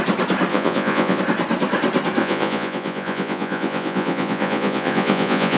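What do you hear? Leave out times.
Three-cylinder class 41 steam locomotive 41 096 working hard, its exhaust beats coming in a fast, steady chuff.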